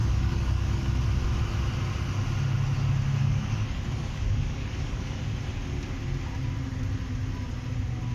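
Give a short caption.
KSRTC bus's diesel engine running on the move, with road and tyre noise, heard from inside the bus.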